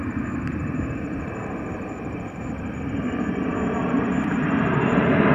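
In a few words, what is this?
jet airliner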